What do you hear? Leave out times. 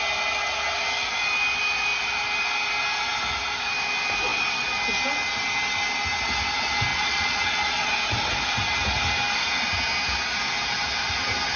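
Small handheld hairdryer running steadily, its blower rushing with a thin high whine.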